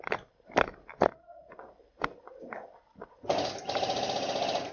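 A few sharp knocks, then about a second and a half of rapid continuous fire from an airsoft MP5 electric replica on full auto, cutting off abruptly.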